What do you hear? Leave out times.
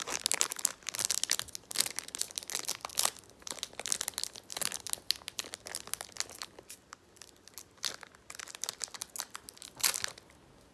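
Foil Pokémon TCG booster pack wrapper being torn open and crinkled by hand: a dense run of crackles and rips.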